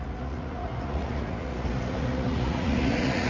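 City street traffic: a motor vehicle's steady engine hum over a low rumble, getting louder about one and a half seconds in as it passes close, with rising tyre hiss near the end.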